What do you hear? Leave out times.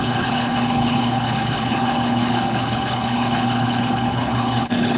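Milling machine spindle running a quarter-inch end mill through the aluminium back face of a GT22 reverse compressor wheel, machining it down to the correct superback height.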